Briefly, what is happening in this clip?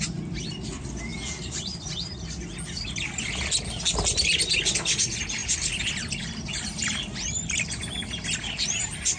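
A flock of budgerigars chattering and warbling: a dense, unbroken run of rapid high chirps and short whistled sweeps.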